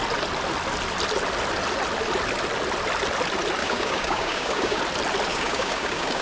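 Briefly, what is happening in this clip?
Small mountain creek running steadily over rocks and shallow riffles.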